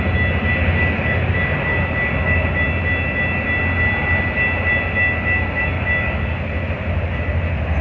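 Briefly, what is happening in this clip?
Metra diesel commuter train pulling away, its rumble slowly fading as it recedes down the line.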